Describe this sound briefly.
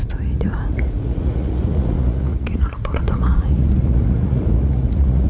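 Close-up whispering into a microphone with a furry windscreen, over a low rumbling hush of hands moving against and around the fluffy mic cover.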